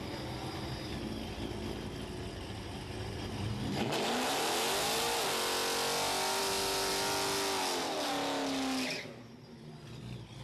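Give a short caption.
Ram 1500 drag truck's engine running.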